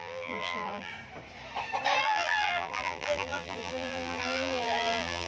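Gamecock roosters clucking and crowing, with the loudest call between about one and a half and two and a half seconds in.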